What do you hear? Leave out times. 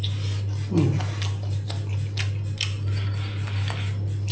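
Dishes and utensils clinking and clattering in a run of small clicks.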